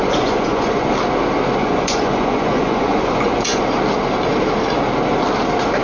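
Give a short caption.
Wooden chopsticks clicking against a ceramic plate a few times.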